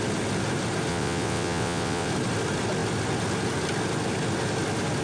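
2001 GMC Sierra engine idling steadily, heard close up under the open hood while it warms up after a coolant refill.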